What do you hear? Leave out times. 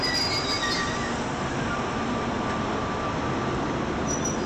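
Renfe class 269 electric locomotive rolling slowly past at close range while shunting, with a steady running rumble and hum.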